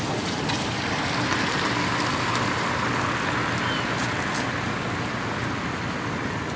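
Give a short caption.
Steady low drone of marine engines from a large container ship and the tugs working at her bow, with some wind noise on the microphone.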